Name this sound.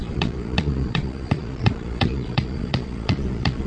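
knocking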